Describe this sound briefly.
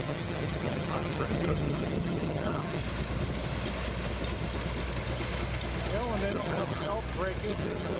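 A Farmall 200 tractor running steadily on the belt, driving an old threshing machine through wheat sheaves: a constant low mechanical drone and hum.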